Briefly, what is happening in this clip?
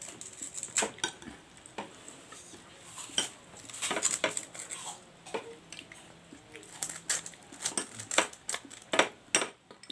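Spoon and fork clinking and scraping against a ceramic plate while eating, in irregular sharp taps.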